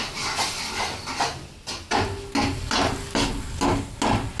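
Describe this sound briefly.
A metal ladle scraping and clinking against a metal kadai as thick atta halwa is stirred.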